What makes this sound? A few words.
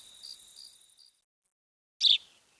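insect, bird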